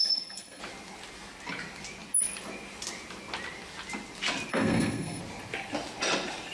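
Metal hand-tool work on a steam locomotive's front end, with a spanner worked on bolts: a few short, sharp high squeaks, and one loud metallic clunk about four and a half seconds in that rings on for about a second.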